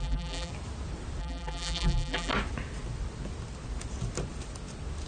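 A few small clicks and taps from hands working on an opened iPhone 4's frame and parts. There is a cluster about two seconds in, with one sharp click the loudest.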